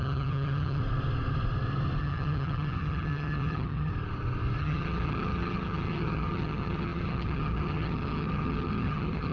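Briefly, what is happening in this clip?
Open V8 engine of a small hot boat running hard at speed.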